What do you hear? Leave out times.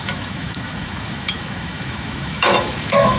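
Burritos sizzling softly on a cast-iron griddle over a camp stove.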